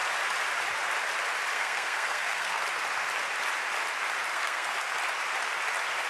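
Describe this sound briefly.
A large audience applauding steadily.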